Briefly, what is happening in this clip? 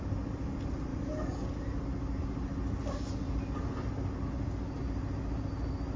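Semi truck's diesel engine running steadily at low revs, a constant low hum.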